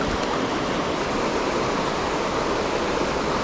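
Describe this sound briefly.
Shallow stream water running steadily over rocks.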